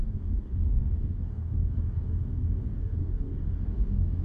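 Steady low rumble of a car's engine and tyres, heard from inside the cabin while it drives along the road.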